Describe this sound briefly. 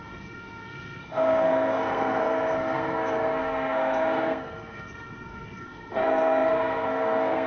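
A Metra commuter train's multi-chime air horn sounding for the grade crossing.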